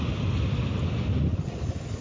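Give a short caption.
Street ambience: wind rumbling on the microphone and a car driving slowly along the street.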